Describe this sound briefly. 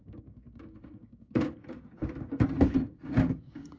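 Hard plastic helmet parts being handled: a string of knocks and clacks as a Darth Vader Black Series mask shell is lifted off its frame and set down.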